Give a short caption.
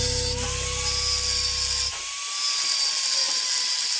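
Angle grinder with an abrasive cutting disc slicing through the steel shell of a refrigerator compressor: a steady high-pitched grinding whine, its tone wavering slightly as the disc bites.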